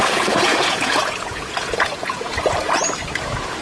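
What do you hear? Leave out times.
Shallow stream water splashing and sloshing irregularly as a person wades through it and drags a fish net, over the trickle of running water.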